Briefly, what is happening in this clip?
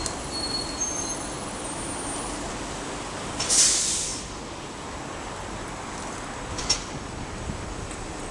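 Road traffic: vehicles passing steadily.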